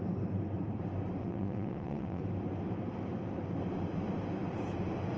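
Guangzhou Metro train approaching the platform through the tunnel: a steady low rumble with a hum.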